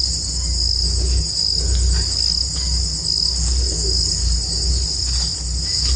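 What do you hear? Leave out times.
Insects trilling in a steady high-pitched chorus.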